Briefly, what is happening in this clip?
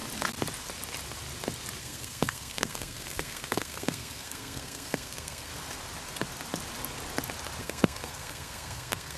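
Steady rain falling on forest leaves: a constant patter, with scattered sharp clicks from single drops landing close by.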